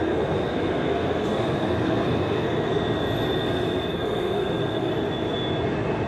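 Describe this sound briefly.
Diesel freight locomotives passing close by: a lashup of CN EMD SD75Is and CSX GE units hauling loaded tank cars, engines running with a steady rumble.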